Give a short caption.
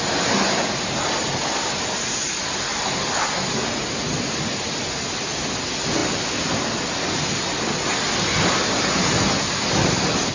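High-pressure car wash wand spraying water onto a car's body: a steady, dense hiss and spatter.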